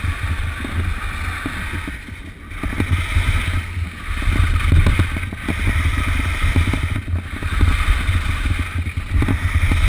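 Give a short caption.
Skis hissing and scraping over snow in a run of turns.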